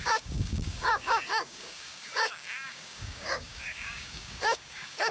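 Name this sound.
dog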